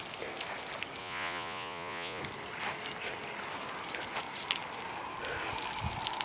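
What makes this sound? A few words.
wind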